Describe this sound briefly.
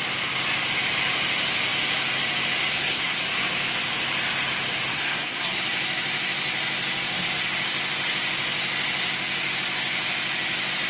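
Band sawmill machinery running steadily, a continuous mechanical noise with no break or change in pace.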